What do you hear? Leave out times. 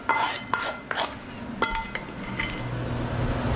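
A utensil scraping quickly across the bottom of a pan to get the crispy stuck-on bits out.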